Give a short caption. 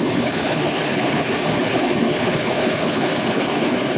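A handheld gas brazing torch burning steadily with an even hiss, heating bronze wire pieces to red heat before the silver solder goes on.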